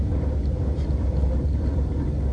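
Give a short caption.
Steady low rumble of the Vande Bharat Express electric train set running along the track, heard from inside an air-conditioned chair car, with a faint steady hum.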